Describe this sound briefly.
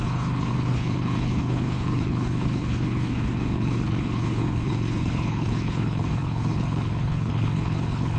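1996 Harley-Davidson XLH883 Sportster's air-cooled 883 cc V-twin running at a steady road speed.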